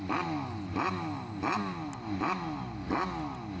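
An engine revved in six quick throttle blips, about 0.7 s apart, each sweeping up and falling back in pitch, like a motorcycle being blipped.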